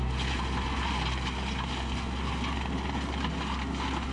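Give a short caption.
Kubota tractor's diesel engine running steadily under load while its PTO-driven mulcher grinds through a pile of brush, a continuous crackling and chattering of branches being shredded over the engine's low hum.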